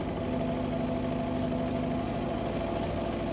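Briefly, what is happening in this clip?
Electric sewing machine stitching a paper-piecing seam through fabric and foundation paper at a steady, moderate pedal speed, the motor running with the needle's rapid strokes.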